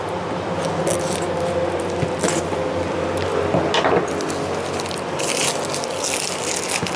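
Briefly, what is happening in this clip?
Scissors snipping plastic strapping and string, with cardboard box handling and scattered clicks and rustling, over a steady background hum of several held tones.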